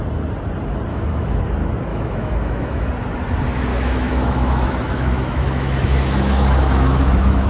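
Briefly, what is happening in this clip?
Low rumble of vehicle engines and road traffic, with vehicles swelling past a few times.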